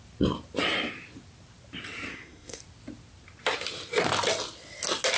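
Eating sounds from crispy breaded fried chicken: the coating crackles as it is torn and chewed, in a run of short crackly sounds near the end. A single sharp knock about half a second in.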